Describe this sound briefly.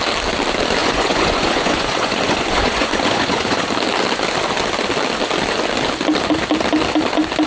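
Steady rain falling on the camping tarp, an even patter with no letup.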